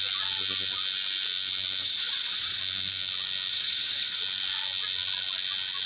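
Tattoo machine buzzing steadily while its needle works ink into the skin of a chest.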